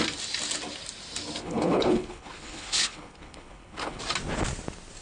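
Thin rope running through small ceiling pulley blocks as a hanging mesh storage organizer is hauled up, with soft rustling and scraping, then a few sharp clicks near the end.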